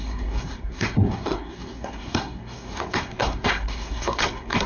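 Tarot cards being shuffled by hand: a run of irregular light snaps and flicks of card against card.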